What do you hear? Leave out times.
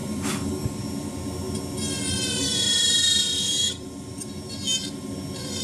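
Marathon micro carver spinning a fine Kutzall taper burr, grinding undercuts into thin cottonwood bark.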